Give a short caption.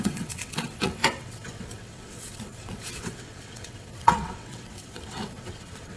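Flat metal pry tool working at the spring-steel clip on a VW Golf mk4's rear parking-brake cable: scattered light scrapes and taps, with a few sharper metallic clicks.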